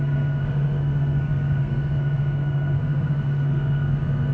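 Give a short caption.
Boeing 737-800 heard from inside the cabin while taxiing, its CFM56-7B engines at idle: a steady, loud low hum with a few steady whining tones above it.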